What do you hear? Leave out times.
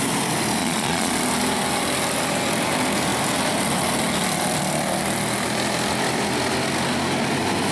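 Several quarter midget race cars' small single-cylinder Briggs & Stratton Animal engines running hard as the cars lap a dirt oval, a steady mixed engine sound with no break.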